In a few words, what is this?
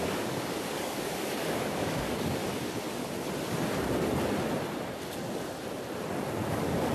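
rushing noise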